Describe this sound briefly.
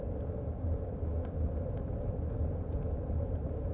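Steady wind rumble on a GoPro microphone while riding a bicycle on a road, with tyre and road noise.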